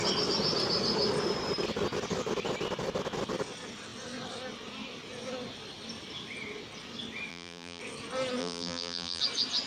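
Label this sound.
bees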